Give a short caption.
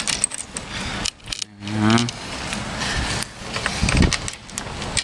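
Small metallic clicks and light rattling as screws are started by hand into the snorkel's mounting bracket on the A-pillar.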